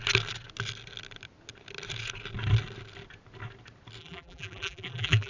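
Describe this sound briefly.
Crimson rosellas feeding on a seed tray close to the microphone: irregular clicks, scrapes and scratches of beaks working seed and of feet and husks on the tray's surface, with several louder knocks.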